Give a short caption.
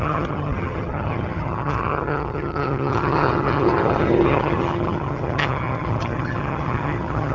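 Pipistrel Virus light aircraft's piston engine and propeller in a low fly-by.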